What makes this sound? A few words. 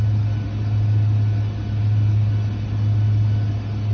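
aircraft engine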